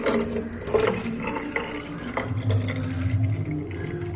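Liquid poured in a stream from a metal pan into the neck of a plastic bottle, faint pouring and splashing as the bottle fills.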